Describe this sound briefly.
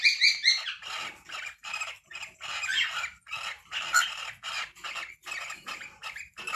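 Cockatiels chattering and chirping in fast runs of short, shrill calls while a pair is mating.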